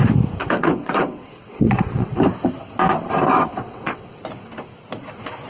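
Irregular clicks and knocks from an Apple Lisa 2's beige plastic case being gripped and turned around by hand, the loudest about three seconds in.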